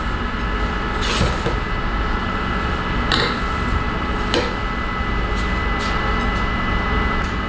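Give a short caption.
Steady hum of bakery machinery, with a few light knocks and clinks as the rice cake on its metal spit is handled.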